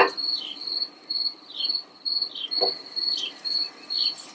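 Crickets chirping steadily at about three chirps a second. Twice there is a soft knock as sweet potato sticks are set down on a cast-iron griddle plate.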